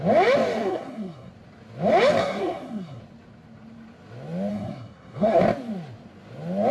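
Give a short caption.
Lexus LFA's V10 free-revving while parked.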